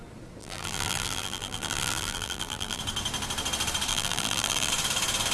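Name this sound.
motorcycle engine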